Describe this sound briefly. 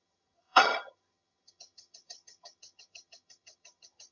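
Stainless steel mesh sieve being tapped and shaken over a steel bowl to sift gram flour.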